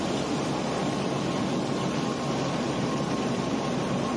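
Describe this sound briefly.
Steady machinery rumble of barge cobblestone-unloading equipment running continuously.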